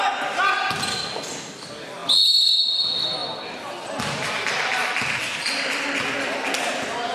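A referee's whistle blown once, a single high, steady blast about a second long, about two seconds in. A basketball bounces on the court around it.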